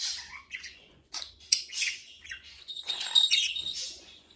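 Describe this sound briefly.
Green budgerigar chattering and chirping in a run of short, high-pitched bursts.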